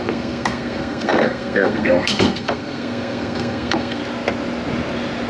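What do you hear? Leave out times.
Steel parts and hand tools of a 6T45E automatic transmission clinking and knocking at irregular intervals as the unit is taken apart, over a steady low hum.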